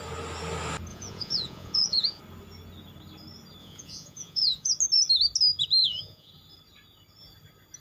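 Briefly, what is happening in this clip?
Caged tralis songbird whistling.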